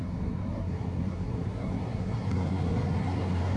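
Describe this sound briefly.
A fishing trawler's diesel engine runs steadily under way, heard on board. Its low drone shifts abruptly in tone and level several times.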